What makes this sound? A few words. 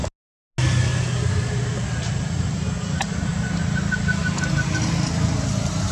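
vehicle engine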